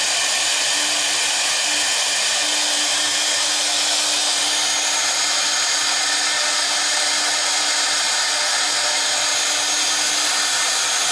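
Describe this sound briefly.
Both spindles of a double-spindle CNC router running at once, their V-bits engraving into a board: a loud, steady whine and hiss of spinning spindles and cutting bits.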